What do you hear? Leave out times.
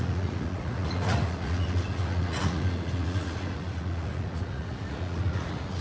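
Double-stacked container cars of a Norfolk Southern intermodal freight train rolling past: a steady rumble of steel wheels on rail.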